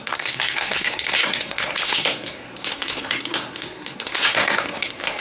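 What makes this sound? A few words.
plastic bag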